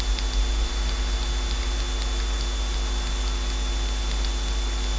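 Room tone: a steady low electrical hum with a faint high whine, and light ticks about twice a second.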